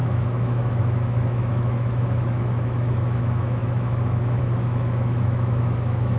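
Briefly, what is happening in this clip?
Electric fan running with a steady low hum.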